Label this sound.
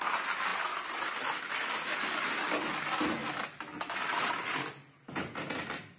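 skis on ice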